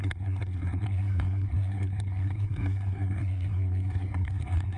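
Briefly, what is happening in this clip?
Steady, loud low rumble of wind buffeting and road vibration picked up by a seat-post-mounted GoPro Hero 2 on a moving bicycle.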